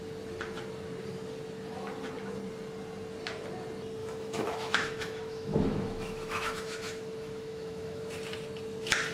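Kitchen knife cutting paneer and a green capsicum on a plastic cutting board: irregular cuts and taps of the blade on the board, the loudest about four and a half seconds in and again near the end, over a steady hum.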